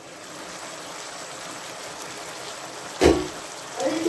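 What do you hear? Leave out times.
Diced vegetables simmering in a little liquid in a frying pan, a steady bubbling hiss.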